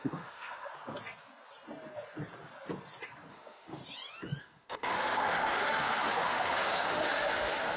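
Footsteps on a wooden deck, about two a second, with a bird chirping a few times around three and a half seconds in. About four and a half seconds in, a louder, steady hiss of outdoor background noise suddenly takes over, picked up by an outdoor security camera's microphone.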